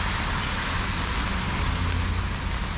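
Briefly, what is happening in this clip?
City street traffic in the rain: a steady hiss of rain and wet road noise with the low rumble of passing vehicles.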